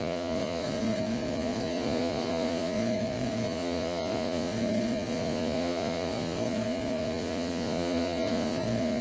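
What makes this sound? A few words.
vacuum cleaner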